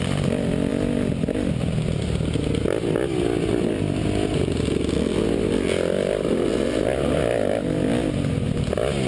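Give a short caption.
Dirt bike engine revving up and down continuously under hard riding on a trail, heard from on board and muffled.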